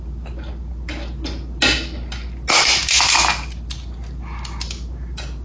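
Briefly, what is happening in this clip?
Toy cars clacking and knocking against each other or a hard surface: a few separate sharp clicks.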